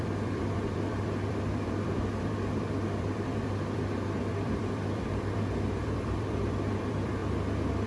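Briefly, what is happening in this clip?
Victron Multiplus II inverter/chargers running, a steady electrical hum with the rush of their cooling fans.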